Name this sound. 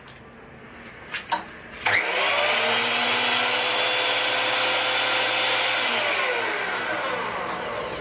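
planer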